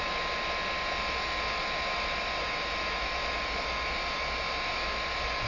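Heat gun blowing hot air: a steady rushing blow with a constant high whine. A brief low bump comes near the end.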